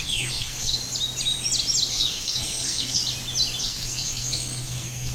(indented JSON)
{
  "title": "Pearson Mill State Recreation Area, S 300 W, Wabash, IN, USA - Under the willow trees, Pearson Mill State Recreation Area",
  "date": "2020-07-23 19:18:00",
  "description": "Under the willow trees, Pearson Mill State Recreation Area. Recorded using a Zoom H1n recorder. Part of an Indiana Arts in the Parks Soundscape workshop sponsored by the Indiana Arts Commission and the Indiana Department of Natural Resources.",
  "latitude": "40.67",
  "longitude": "-85.84",
  "altitude": "240",
  "timezone": "America/Indiana/Indianapolis"
}